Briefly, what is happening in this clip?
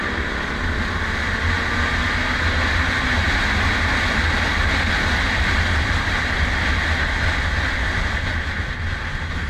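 Motorcycle engine running under way.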